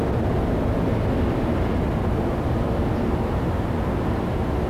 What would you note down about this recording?
In a tunnel, inside the cave, Zoom H2n MS+XY